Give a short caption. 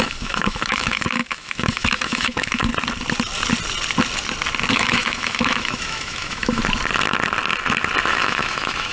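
Water sloshing and bubbling around an action camera, full of small clicks and crackles.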